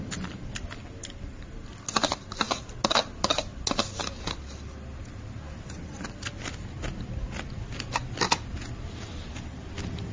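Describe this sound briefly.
Ice crunching and cracking, with a metal spoon clinking and scraping on the ice in a cup.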